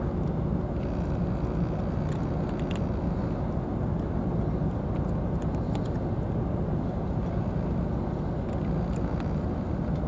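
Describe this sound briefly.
Two cats crunching dry kibble from a ceramic bowl: scattered short, sharp crunches and clicks over a steady low rumble that is the loudest thing throughout.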